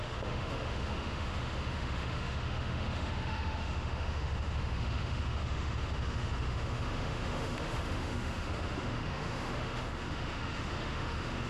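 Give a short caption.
John Deere utility tractor's diesel engine running steadily at low revs as it reverses a round baler.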